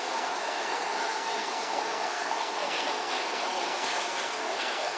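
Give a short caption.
Steady whooshing hum of a street food stall at work, with a faint steady tone in it and a few light clinks of bowls and utensils.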